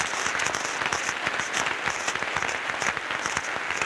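Audience applauding: dense, steady clapping at an even level throughout.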